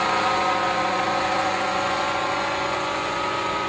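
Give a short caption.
Small unmanned crop-spraying helicopter's engine and rotor running in flight, a steady drone of many tones.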